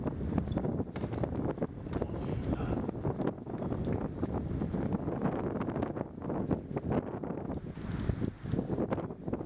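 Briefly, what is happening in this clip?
Wind buffeting the camera's microphone: a loud, continuous rumble.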